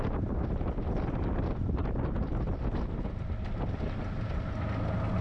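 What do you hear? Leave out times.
Small engine of a motorized tricycle running under way, its pitch rising and falling with throttle and gear changes, with road and wind noise throughout.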